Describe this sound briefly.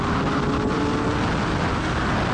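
Kawasaki Ninja ZX-10R's inline-four engine accelerating hard through the gears.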